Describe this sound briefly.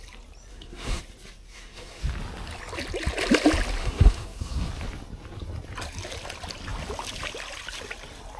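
Water sloshing and trickling in irregular surges, with a few low thumps.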